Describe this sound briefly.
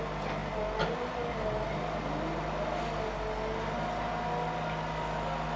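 Wheeled forestry harvester's engine running steadily under load, with a wavering whine as the crane boom swings.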